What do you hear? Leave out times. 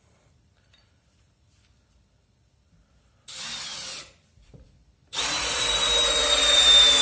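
Milwaukee M18 cordless drills.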